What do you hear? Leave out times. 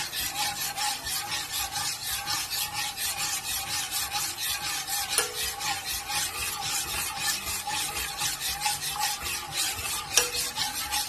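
Metal spoon scraping round the bottom of a saucepan in quick, continuous stirring strokes, keeping a lemon-and-orange cornstarch glaze moving over the heat as it thickens. A few louder knocks of spoon against the pan come through, over a faint steady tone.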